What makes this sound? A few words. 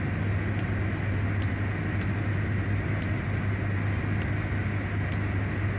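computer mouse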